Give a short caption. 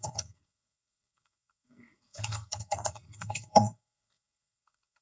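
Computer keyboard typing.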